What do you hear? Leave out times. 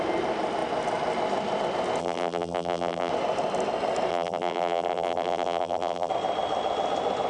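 Small electric motors and gearing of radio-controlled model construction machines running steadily, with a rapid rattle and a faint high whine that rises slightly in pitch.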